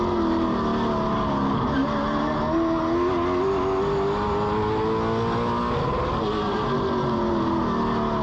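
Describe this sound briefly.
Race car engine heard from under the car at speed.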